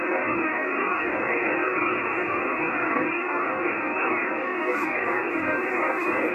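Icom HF transceiver receiving the 80-meter band on 3.795 MHz: a steady rush of band static, dull and cut off at the top by the receiver's voice filter. Faint traces of a weak voice sound under the noise.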